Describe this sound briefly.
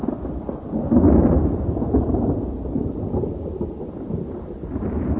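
Wind buffeting the microphone of a camera on a moving vehicle.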